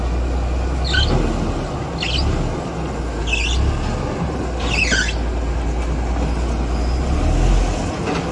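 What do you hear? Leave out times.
Crawler bulldozer's diesel engine running with a steady low drone as the machine moves on its tracks.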